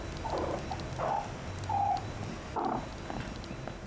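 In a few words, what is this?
cat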